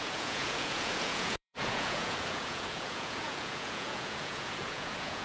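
Water rushing over rocks in a mountain creek and waterfall, a steady hiss that drops out for a moment about one and a half seconds in.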